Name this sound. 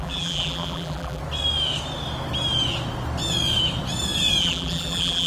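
bird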